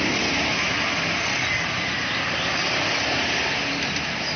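Street traffic noise: motorbikes and other vehicles passing by, a steady mixed engine hum.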